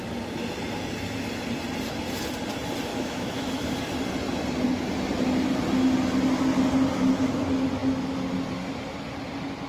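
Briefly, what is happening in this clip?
Electric double-deck regional push-pull train passing close by.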